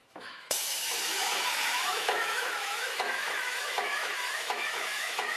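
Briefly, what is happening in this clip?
Airless putty sprayer (Aspro 6000) spraying putty through a 535 tip.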